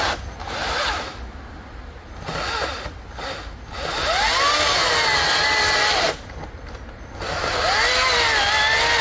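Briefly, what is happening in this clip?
Battery-powered chainsaw cutting through a thick log. The electric motor's whine keeps rising and sagging as the chain bites and bogs in the wood.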